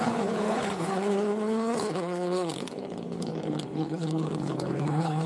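Ford Fiesta rally car's turbocharged four-cylinder engine at full throttle as the car passes, its pitch rising and dropping in steps through the gear changes. A run of sharp crackles sounds about halfway through, and the engine climbs in pitch again near the end.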